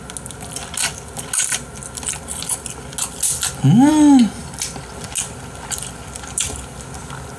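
Close-miked chewing of spicy braised chicken (dakdoritang), with many short wet crunches and clicks. About three and a half seconds in comes a short hummed note that rises and falls.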